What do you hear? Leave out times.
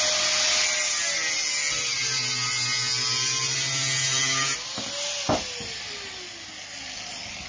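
Handheld angle grinder spinning up and grinding steel with a loud hiss, its pitch sagging while it bears on the work.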